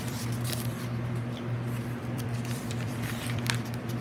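Thin pages of a hardback study Bible being handled and turned: faint, scattered paper rustles and soft clicks over a steady low hum.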